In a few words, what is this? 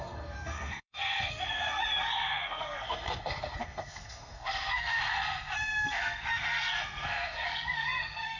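rooster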